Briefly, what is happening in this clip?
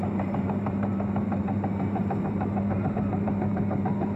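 Komatsu D65PX crawler dozer's diesel engine running steadily under load as it pushes earth, getting louder as the machine comes closer.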